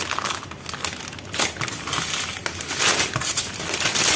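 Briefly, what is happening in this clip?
Thin plastic crinkling and rustling as small zip-lock bags of diamond-painting drills and the canvas's plastic film are handled.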